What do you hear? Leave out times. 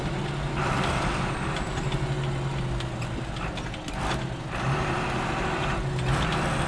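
Case CS 150 tractor engine running steadily under load while pulling a loaded slurry tanker, heard from inside the cab.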